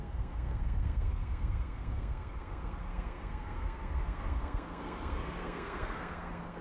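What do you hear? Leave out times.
Town-centre street ambience.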